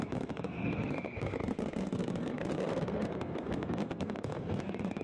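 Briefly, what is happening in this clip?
Fireworks display: a continuous, dense barrage of bangs and crackles from aerial shells and candles firing in rapid succession.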